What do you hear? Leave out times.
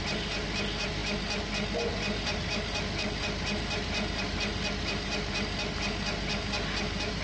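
CO2 laser engraver running a job on plywood.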